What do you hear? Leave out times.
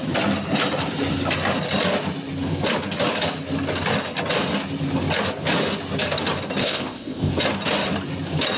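Hydraulic excavator running steadily while its narrow chipping bucket chops a felled oil palm trunk.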